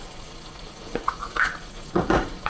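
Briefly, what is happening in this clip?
Wooden spatula stirring sour cream into a skillet of cooked macaroni and ground beef, with soft squishing and a few sharp knocks of the spatula against the pan.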